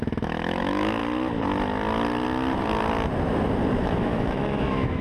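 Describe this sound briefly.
Yamaha WR450F supermoto's single-cylinder four-stroke engine under way.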